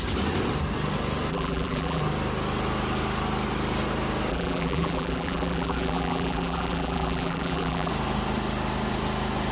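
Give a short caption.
Cub Cadet LTX 1050 riding mower engine started with the key.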